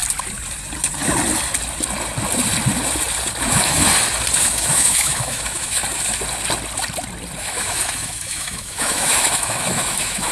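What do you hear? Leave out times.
Muddy pond water splashing and sloshing as a young Asian elephant wades in it and throws water with her trunk, coming and going in uneven surges.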